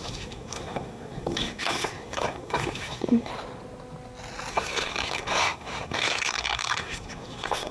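Scissors cutting through paper picture cards: a run of separate short snips, with a longer, denser stretch of cutting about four and a half to six and a half seconds in.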